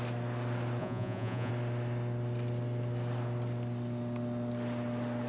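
Steady low electrical mains hum with a row of evenly spaced higher overtones, with irregular swells of shuffling noise over it.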